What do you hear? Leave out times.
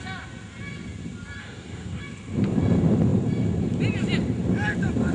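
Wind buffeting the camcorder's microphone.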